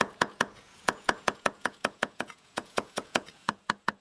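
Steel cleaver chopping coriander and green onions on a thick round wooden chopping block: quick, even knocks, about five a second, with a brief pause about a second in.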